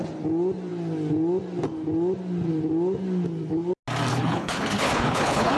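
Turbocharged Nissan Skyline idling on anti-lag: the engine note sags and recovers about twice a second, each time with a sharp exhaust crack as the anti-lag fires into the exhaust. Near the end it cuts abruptly to a drift car's engine running flat out on a chassis dyno, a dense, steady roar.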